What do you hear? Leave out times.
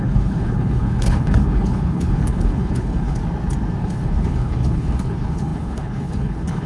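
A 1992 Jaguar XJS heard from inside the cabin.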